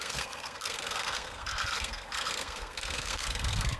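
New Bright Bigfoot R/C monster truck's electric drive motor and gearbox whirring in short stop-start spurts as the throttle is worked, with its tyres on gravel.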